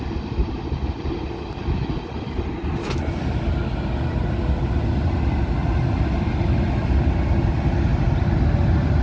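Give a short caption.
Electric locomotive-hauled passenger train approaching, a steady low rumble of motors and wheels on rail that slowly grows louder.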